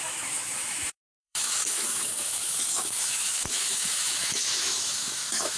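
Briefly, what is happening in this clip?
Hot oil sizzling in a steel wok while chopped mahua fruit is stirred and scraped with a metal spatula. The sound comes in several stretches of steady sizzle with scraping strokes, each cut off suddenly by a moment of silence.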